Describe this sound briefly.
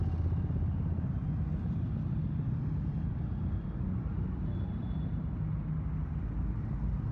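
Heavy road traffic of cars, motorcycles and auto-rickshaws passing close by, a steady rumble of engines and tyres.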